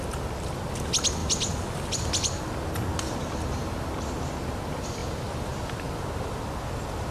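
Small songbirds chirping: two quick clusters of short, high notes, a little before and a little after one and a half seconds in, with a few fainter chirps later, over a steady low background rumble.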